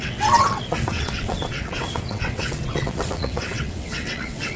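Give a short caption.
Ducks feeding from a tray, their bills dabbling and tapping in a fast, continuous patter of small clicks.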